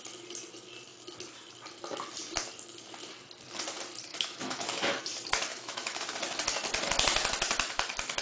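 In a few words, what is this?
water tap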